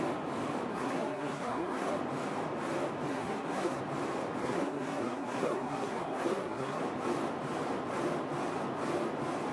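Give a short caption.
Focus Alpha-Jet A2 UV flatbed printer printing a mug on its rotary jig.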